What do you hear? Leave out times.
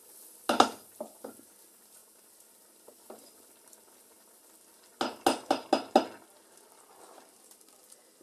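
Wooden stirring stick knocking and scraping against a metal cooking pot as boiling leafy greens (akeyo) are stirred, over a faint steady sizzle from the pot. The knocks come at scattered moments.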